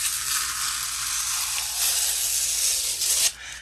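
An adhesive Chalk Couture silkscreen transfer being peeled off the decorated surface, a steady crackling hiss that stops suddenly a little after three seconds in.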